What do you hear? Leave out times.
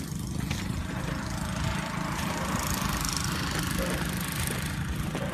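Wind rumbling on the microphone.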